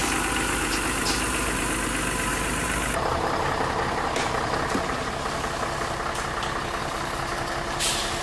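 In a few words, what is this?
bus engine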